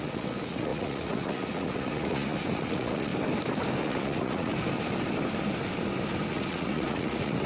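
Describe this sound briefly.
Steady rushing road noise while riding a bicycle: wind over the microphone mixed with the rumble of the tyres, rising and falling a little.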